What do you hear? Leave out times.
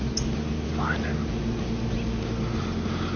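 A person whispering softly over a steady low hum, with a few short high chirps.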